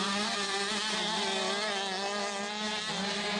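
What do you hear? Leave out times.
Crosskart racing engines at high revs, several karts at once, the pitch rising and falling as they brake, corner and accelerate.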